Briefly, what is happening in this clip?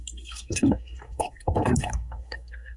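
Hands kneading and squeezing glossy slime packed with foam beads and glitter: an irregular run of sticky clicks, pops and crunchy crackles, with a few louder crackly squeezes.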